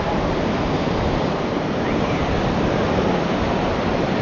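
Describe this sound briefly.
Sea surf washing steadily onto a sandy beach, with wind noise on the microphone.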